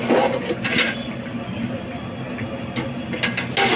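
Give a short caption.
A metal spatula and ladle scraping and clinking against a large iron wok as pointed gourds in mustard gravy are stirred, in irregular strokes with a few louder scrapes.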